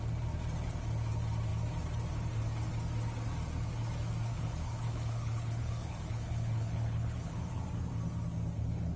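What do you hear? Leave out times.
Holden HQ Monaro V8 idling steadily with a low, even exhaust note.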